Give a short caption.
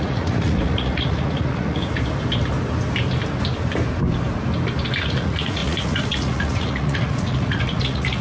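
Hot oil sizzling and crackling around ingredients frying in a wok, over the steady rush of a gas wok burner.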